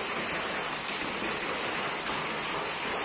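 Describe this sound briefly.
Loud, steady rushing hiss with no pitch or rhythm, holding the same level throughout.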